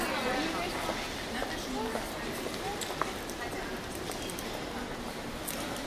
Passage, Den Haag, Nederland - Passage
Binaural Recording.
General atmosphere in The Hagues beautiful Passage.
Recorded as part of "The Hague Sound City" for State-X/Newforms 2010.